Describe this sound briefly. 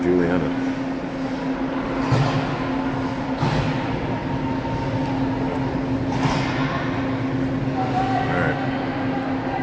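Ice hockey game sounds in an arena: sticks and puck clacking, with occasional thumps off the boards.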